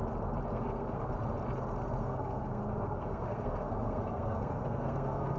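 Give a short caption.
Steady road and tyre noise inside a car cruising at highway speed, with a low, even engine drone.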